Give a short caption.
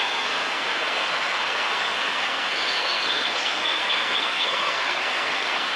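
Male blue-and-white flycatcher singing.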